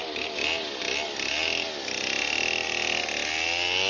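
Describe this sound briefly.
Two-stroke chainsaw ripping lengthwise through a log at full throttle.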